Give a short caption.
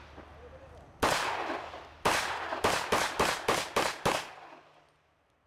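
9x21 semiautomatic pistol firing lead-birdshot cartridges: about nine shots.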